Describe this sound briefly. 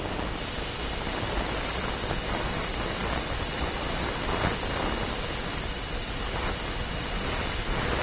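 Twin 70 mm electric ducted fans of an RC F-22 model jet in flight, mixed with air rushing past the onboard microphone.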